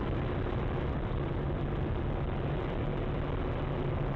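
Steady vehicle engine and road noise, an even rumble with a constant low hum.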